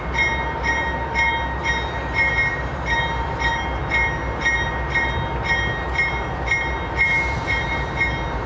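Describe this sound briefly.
CSX freight train's GE diesel locomotives approaching slowly.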